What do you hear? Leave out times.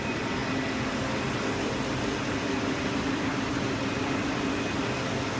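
Steady hum and whir of running pressroom machinery around a sheet-fed offset press.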